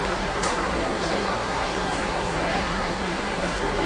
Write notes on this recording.
Som Ambiente de açougue dentro do mercado central